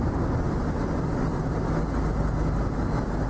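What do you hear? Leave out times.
ICP Savannah ultralight's engine and propeller running steadily, heard from inside the cockpit with wind noise, as the aircraft comes in on approach to a grass field.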